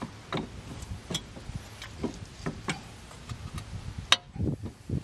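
Jeep Grand Cherokee WK front steering knuckle and strut being worked by hand, giving irregular metal clicks and knocks. Two sharp clicks stand out, one just after the start and one about four seconds in, and a few duller knocks follow the second.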